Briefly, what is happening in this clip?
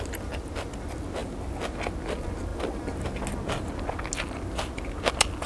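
Close-up chewing and crunching of fresh vegetables and raw beef, with many small sharp mouth clicks and smacks.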